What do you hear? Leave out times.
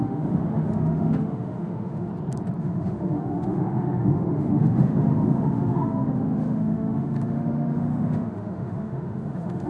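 Chrysler 300 SRT's HEMI V8 heard from inside the cabin, driven hard on a road course: the engine note climbs under full throttle, drops back at each upshift or lift for a corner, and climbs again, several times over.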